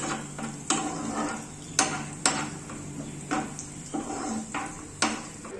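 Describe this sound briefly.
Metal spoon stirring cashews and raisins frying in ghee in a nonstick kadai, scraping and knocking against the pan at an irregular pace, with a faint sizzle underneath.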